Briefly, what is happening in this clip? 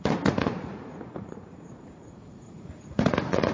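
Aerial fireworks shells bursting one after another at irregular intervals: sharp bangs, some in quick clusters of two or three, each trailing off in an echoing rumble.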